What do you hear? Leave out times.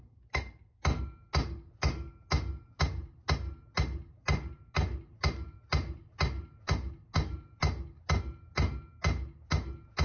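Hammer taps on a valve guide driver, driving a valve guide into a Harley flathead engine part.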